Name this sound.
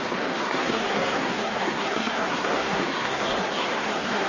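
stream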